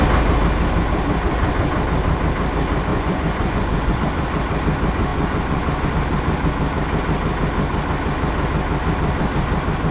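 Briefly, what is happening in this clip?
A small fishing boat's engine idling steadily with a fast, even throb.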